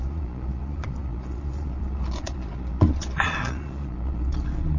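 Steady low hum of a car idling, heard inside the cabin. A sharp click comes about three seconds in, followed by a short noisy rustle.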